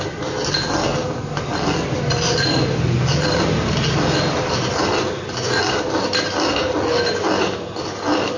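Metal spoon stirring milk in a small clay pot, scraping and clinking against the pot in repeated irregular strokes.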